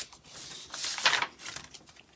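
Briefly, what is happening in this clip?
Paper and craft supplies being handled on a tabletop.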